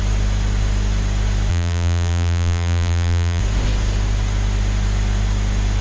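Steady low electrical-sounding hum with an even hiss: the recording's background noise. Near the end, a faint short scratch of a pen on paper.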